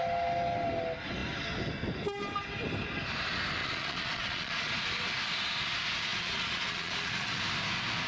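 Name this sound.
locomotive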